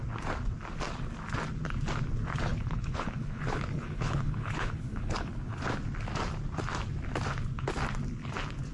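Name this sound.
footsteps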